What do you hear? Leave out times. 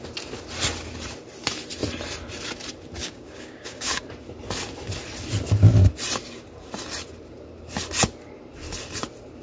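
Baseball trading cards being flipped through and handled, an irregular scatter of light clicks and rustles.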